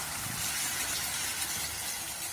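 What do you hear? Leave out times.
Storm wind and heavy rain: a steady rushing noise, with low gusts buffeting the phone's microphone.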